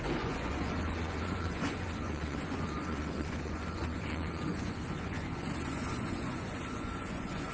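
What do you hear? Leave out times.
A reversing alarm on heavy site machinery beeping over and over, over a steady low engine rumble and general yard noise.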